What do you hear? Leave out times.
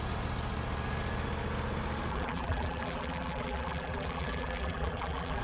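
Briggs & Stratton Vanguard engine electric-started on choke.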